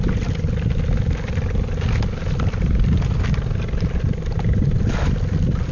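Strong wind buffeting the microphone in uneven low rumbles, over a steady hum, with a short knock about five seconds in.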